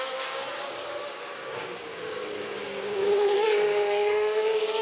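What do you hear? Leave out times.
Historic Formula One cars' racing engines passing one after another. Each engine rises in pitch as it revs up through the gears and drops at each shift, loud and high-revving.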